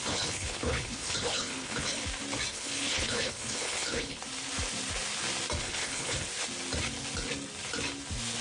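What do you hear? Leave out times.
Fried rice sizzling in a wok while a metal spatula stirs and tosses it, the spatula scraping and tapping against the pan over and over.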